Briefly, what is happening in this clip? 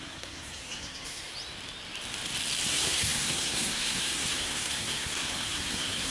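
Wood embers crackling under a whole pig roasting on a spit, with sparse sharp pops.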